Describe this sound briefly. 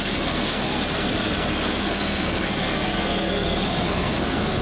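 Jet aircraft noise at the airport: a steady rushing roar with a constant high-pitched whine over it.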